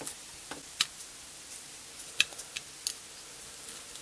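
A few faint, sharp clicks and light taps from a small diecast toy car being handled and pressed together by gloved hands. The clearest clicks come about a second in and near two and a half seconds.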